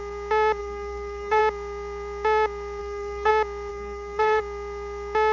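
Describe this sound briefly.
Countdown-leader test tone.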